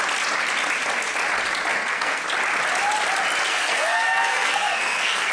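Audience applauding loudly and steadily, with a few high cheers and whistles rising over the clapping in the second half.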